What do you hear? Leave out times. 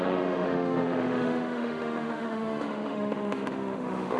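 Racing motorcycle engines revving hard as several bikes ride the circuit, their pitch climbing and dropping again and again with throttle and gear changes, several engines overlapping.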